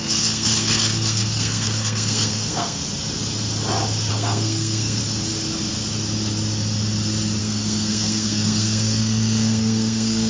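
Spray foam insulation gun hissing steadily, with a few rougher spurts in the first couple of seconds. A steady low hum runs underneath.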